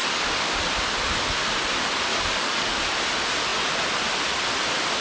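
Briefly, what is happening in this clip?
A 17-metre curtain waterfall running steadily, its water falling in thin sheets over rock ledges and splashing onto a rocky creek bed, making an even, unbroken rush.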